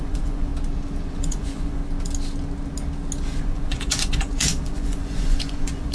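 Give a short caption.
Typing on a computer keyboard: scattered key clicks.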